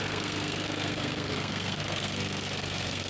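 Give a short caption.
Small gas engine of an MTD 20-inch push mower (Briggs & Stratton) running steadily as the remote-controlled mower drives over grass.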